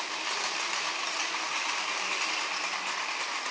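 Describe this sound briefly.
Motorized toy train running on blue plastic track: a steady whirring rattle from its small motor and wheels, with a couple of short clicks.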